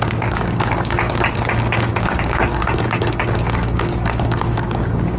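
Scattered applause from a small group of people clapping after a speech. The claps are densest for the first three seconds or so and thin out toward the end.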